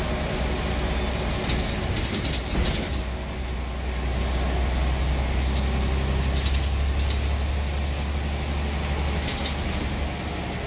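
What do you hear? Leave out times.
Scania N94UB single-decker bus running on the road.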